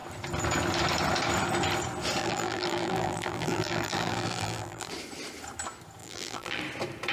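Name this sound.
mechanism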